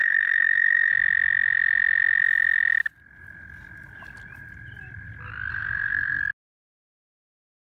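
American toads giving their long, steady, high breeding trill. One close, loud trill stops about three seconds in, while a second, fainter and slightly lower trill carries on, swells and rises a touch in pitch, then cuts off suddenly near the end.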